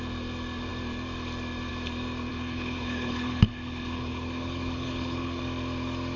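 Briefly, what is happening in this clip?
ATV engine pulling away with a rising pitch.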